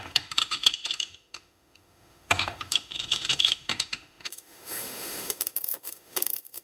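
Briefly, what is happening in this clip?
Small hard lumps of dried fuel residue rattling and clicking inside a chainsaw's plastic fuel tank as it is handled and dug out. The clatter comes in four or five short bursts with quiet gaps between.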